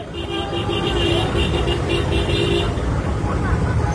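A car horn beeping in quick repeated pulses, about four a second, for roughly three seconds, over a steady low rumble of passing vehicles and wind.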